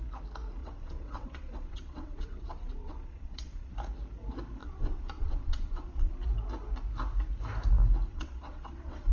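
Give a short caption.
Close-miked eating of a peeled bamboo shoot: irregular clicking and crackling from biting and chewing the fibrous shoot, over a steady low hum.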